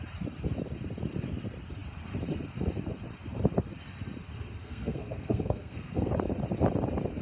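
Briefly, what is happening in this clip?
Union Pacific mixed freight train of covered hoppers and tank cars rolling past: a steady rumble of steel wheels on rail, with frequent clicks and clacks.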